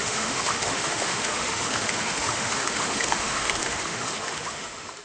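Steady rushing of running water, like a brook, with small splashy ticks in it, fading out near the end. Just after, a few soft plucked guitar notes begin.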